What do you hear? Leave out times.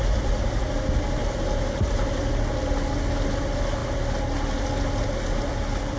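An engine running steadily with a low hum and a held tone.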